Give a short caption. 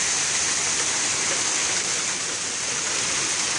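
A hail storm with heavy rain: hail and rain pelting pavement and parked cars in a dense, steady hiss.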